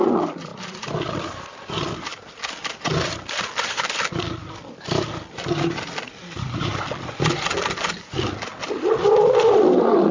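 Lions roaring and snarling, loudest right at the start and again near the end, with many short, sharp noisy sounds in between.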